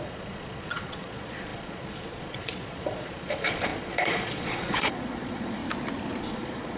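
Scattered light clicks and taps of a plastic coffee-creamer bottle and its cap being handled and closed over a glass of iced coffee. The clicks come thickest in the second half, with the loudest knock about four and a half seconds in.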